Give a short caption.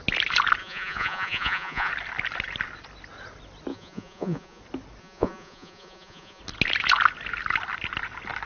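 Small birds chirping.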